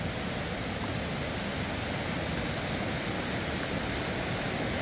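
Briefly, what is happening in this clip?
Steady rain falling on the trail and the hiker's gear.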